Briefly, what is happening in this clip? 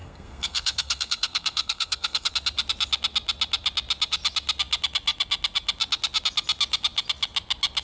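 Oriental dollarbird (tengkek buto) chattering.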